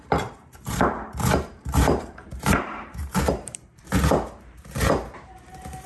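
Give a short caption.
Kitchen knife slicing a red onion on a plastic cutting board.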